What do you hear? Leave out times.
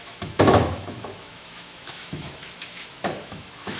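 Southern yellow pine boards being handled on a wooden workbench: several knocks as boards are set down and stood on edge.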